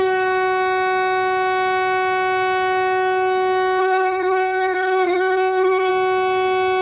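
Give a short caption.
WAG-7 electric locomotive sounding its horn.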